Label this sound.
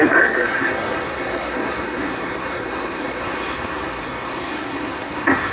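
radio voice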